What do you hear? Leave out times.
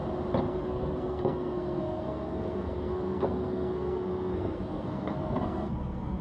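Diesel engines and hydraulics of a Cat mini excavator and a Kubota compact track loader running steadily during digging.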